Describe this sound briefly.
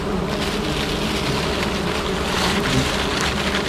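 Steady buzzing of many honeybees swarming around their hive while its comb is being cut from a tree branch. A single bee flies close past.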